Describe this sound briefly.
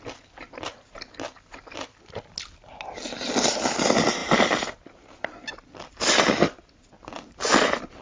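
Close-miked mouth sounds of eating: continual wet chewing and lip smacking.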